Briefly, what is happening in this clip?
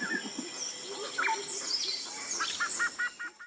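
Birds chirping and whistling in short, scattered calls over a steady, thin, high-pitched whine and a low, rapid pulsing.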